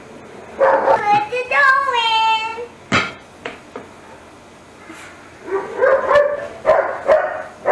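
A dog whining and yipping in bursts, with high calls that slide downward, and a single sharp knock about three seconds in.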